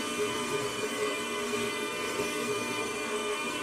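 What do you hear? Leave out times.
Steady electrical hum made of many layered steady tones, unchanging throughout.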